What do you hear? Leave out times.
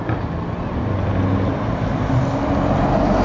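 Heavy Scania trucks driving past one after another with their diesel engines running.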